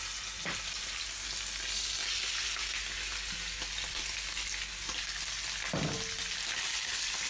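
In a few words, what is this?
frying pan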